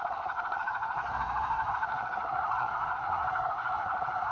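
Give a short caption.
A loud siren warbling very rapidly.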